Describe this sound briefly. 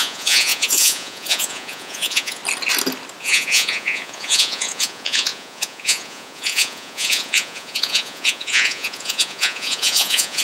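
Tissue foil origami paper crinkling and crackling as hands fold, pinch and crease it: a faint, irregular run of short sharp crackles.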